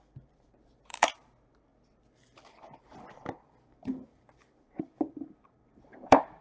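A sealed sports-card hobby box being opened by hand: the tape seal cut, the cardboard outer box lifted away and a wooden inner box opened. Scattered crinkles, scrapes and light knocks, with a sharp loud crack about a second in and the loudest knock near the end.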